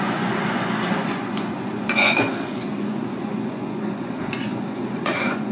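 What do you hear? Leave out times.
Metal ladle clinking against a glazed ceramic plate as stir-fried clams and vegetables are spooned out: about five short ringing clinks.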